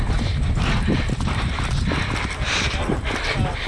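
Hoofbeats of a ridden horse moving over grass, heard from the saddle as a run of repeated thuds, over a steady low rumble of wind on the microphone.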